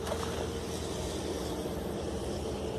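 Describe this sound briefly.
Marine Sports Lubina GTS baitcasting reel cranked steadily while a hooked traíra is reeled in, its gears whirring with a pitch that wavers as the handle speed changes, over a low rumble.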